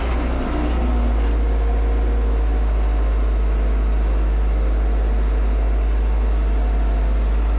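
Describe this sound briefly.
Tractor engine running steadily under load, heard from inside the cab, with a constant low rumble.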